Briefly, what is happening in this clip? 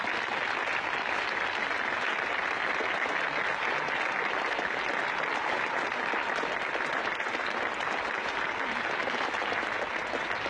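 Audience applauding.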